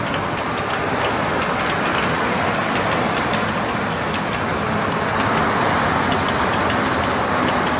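HO-scale model train of refrigerator cars rolling steadily across a wooden trestle: a constant rolling rumble with a run of light, quick clicks from the wheels passing over the rail joints.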